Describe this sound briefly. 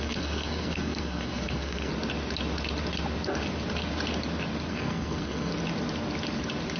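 Domestic cat lapping water from a shallow tub.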